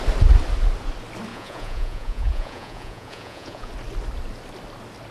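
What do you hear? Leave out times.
Calm sea washing and lapping among the rocks of a narrow gully, swelling and easing. Gusts of wind buffet the microphone several times.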